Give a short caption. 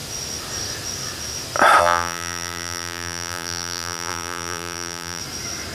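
Outdoor summer ambience: a steady, evenly pulsing high-pitched insect trill with a few faint bird chirps.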